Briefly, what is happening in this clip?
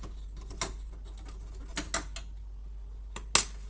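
Light clicks and knocks of the plastic housing and hinge parts of a Canon MF216n printer being handled.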